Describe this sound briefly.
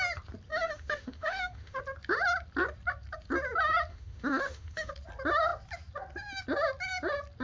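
A litter of puppies feeding on raw meat on the bone, chewing and tearing at it.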